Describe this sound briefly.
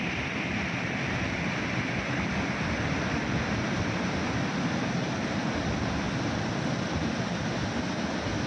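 Bhadbhada waterfall in high monsoon flow: a broad curtain of muddy water pouring over a rock ledge, heard as a steady, loud rushing.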